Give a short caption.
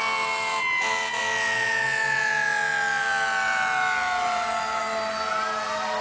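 Fire engine siren wailing in one long, slow sweep.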